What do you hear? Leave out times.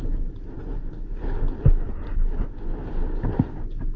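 A ridden horse's hooves on a sandy forest track, with scattered knocks over a steady low rumble of wind on the GoPro's microphone.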